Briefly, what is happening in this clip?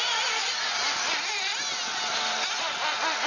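Radio-controlled buggy's motor running at a high pitch that rises and falls repeatedly as the buggy speeds up and slows down.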